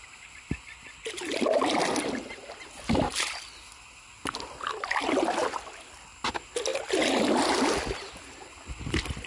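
Stand-up paddle blade pulling through calm river water: three sloshing swishes, each about a second and a half long, with a few short knocks between them. A low rumble comes in near the end.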